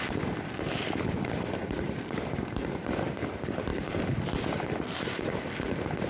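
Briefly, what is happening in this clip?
Many fireworks and firecrackers going off together in a dense, unbroken barrage of bangs and crackles.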